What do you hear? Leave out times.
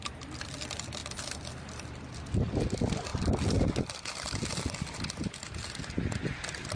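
Cars driving past on a wet, slushy road, a steady rushing noise, with wind and handling rumbles on the phone's microphone.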